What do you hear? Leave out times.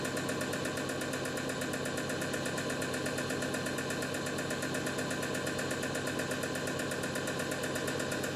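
EPS205 common rail injector test bench running a test step, its motor driving a CP1 high-pressure pump with the Bosch common rail injector firing.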